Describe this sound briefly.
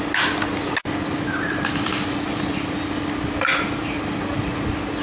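Chickens clucking now and then, over a steady low hum.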